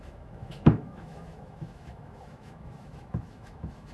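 A gloved hand mixing and pressing grated-cauliflower pizza dough in a glass bowl, with soft rubbing and squishing. There is a sharp knock about a second in and a lighter one a little past three seconds.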